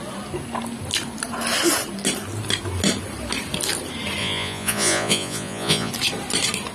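A person chewing mouthfuls of masala instant noodles and boiled egg, with irregular sharp clicks and smacks.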